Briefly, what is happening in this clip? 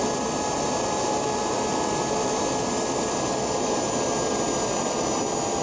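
3D-printed model jet engine running steadily.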